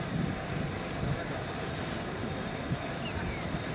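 Outdoor field sound of a group of people: indistinct voices over a steady rushing noise.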